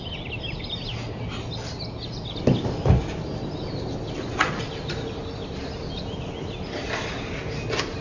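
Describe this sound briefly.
Hands handling paper and books on a wooden desk.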